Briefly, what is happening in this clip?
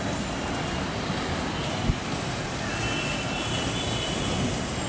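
Steady low rumble of a distant Air India Boeing 777's jet engines as it taxis, blended with city traffic noise.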